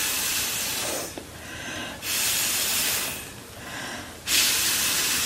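Breath blown through a drinking straw onto wet acrylic pour paint, pushing the paint across the canvas: three long blows of just over a second each, with quieter in-breaths between.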